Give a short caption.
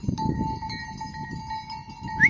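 Livestock bells ringing steadily over low, rough scuffling noise while shepherd-dog puppies play-fight.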